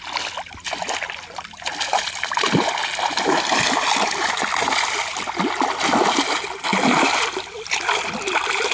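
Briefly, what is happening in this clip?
A hooked fish thrashing at the surface of shallow water, throwing up splashes in irregular bursts as it is played on a rod.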